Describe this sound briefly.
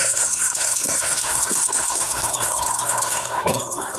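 Electrolux top-loading washing machine spinning its basket: a steady motor whir with fast, even mechanical ticking, and water trickling onto the spinning clothes.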